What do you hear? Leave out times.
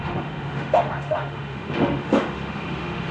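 Several sharp knocks and scrapes of a long-handled scraper pushing flood mud across the floor, over a steady low engine hum.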